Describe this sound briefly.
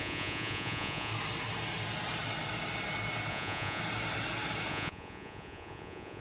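Vacuum motor running steadily with a rush of air and a low hum, drawing air out from behind a new vinyl pool liner to pull it into place.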